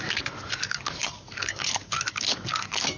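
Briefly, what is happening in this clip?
Ratchet straps being worked by hand.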